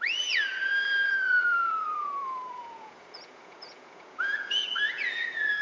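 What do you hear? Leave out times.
Silbo Gomero, the whistled language of La Gomera: a man whistles, hand at his mouth, a series of about six phrases with pauses between them. Each phrase is a few short notes or a sharp upward sweep, most ending in a long falling glide.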